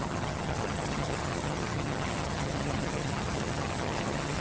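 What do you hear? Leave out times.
Steady, loud rushing noise spread evenly across all pitches.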